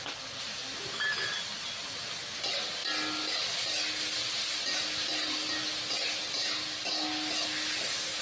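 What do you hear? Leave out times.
Pork and onions sizzling in a wok in sweet soy sauce.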